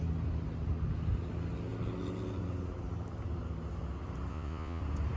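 Low, steady engine hum, strongest at first and slowly easing off.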